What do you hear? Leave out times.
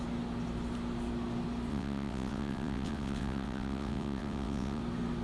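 Steady hum of a stationary Metrolink commuter train, heard from inside a passenger car: a constant low drone with an even rush of noise, and a few faint clicks.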